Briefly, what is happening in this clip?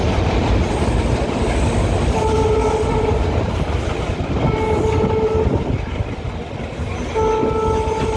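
Express train running through at speed, its coaches rumbling and clacking over the rail joints.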